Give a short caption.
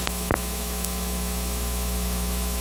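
Steady electrical mains hum with a faint hiss from an otherwise blank recording.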